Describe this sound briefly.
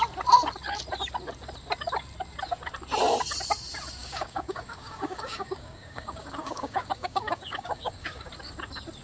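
Flock of free-range hens and roosters clucking while they peck at feed on the ground, a steady scatter of short clucks and calls.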